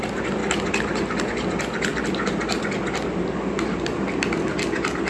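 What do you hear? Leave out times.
A spoon stirring a thick, creamy mango and hung-curd sauce in a small glass bowl. It makes a quick, irregular run of light clicks and taps against the glass.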